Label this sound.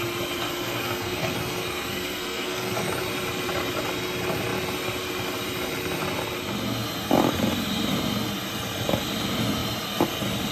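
hand mixer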